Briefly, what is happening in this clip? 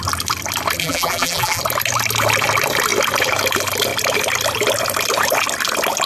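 Aquarium water running continuously, a steady trickling and splashing.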